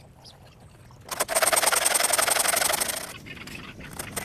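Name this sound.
hand saw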